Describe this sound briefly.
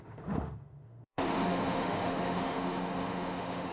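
An overhead garage door rattles shut with a couple of knocks.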